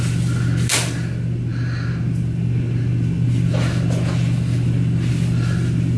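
A steady low hum, with one sharp click about a second in.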